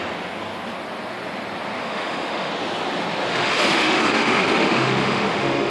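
Steady rushing background noise with a faint low hum, growing louder about three and a half seconds in.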